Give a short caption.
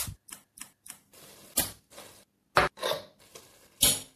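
Kitchen prep sounds: irregular sharp knife taps and clicks on a plastic chopping board as green chillies are chopped.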